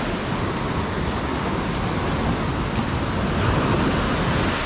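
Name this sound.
surf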